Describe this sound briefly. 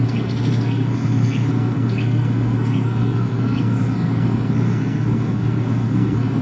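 Small songbirds chirping and calling, many short chirps scattered throughout, played from a bird video on a computer's speakers, over a steady low hum.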